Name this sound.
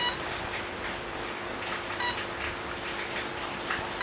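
inverter buzzer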